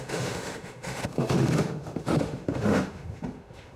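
A long cardboard box being cut open and its flaps pulled apart: scraping and tearing cardboard, with two louder rips about a second and a half and two and a half seconds in.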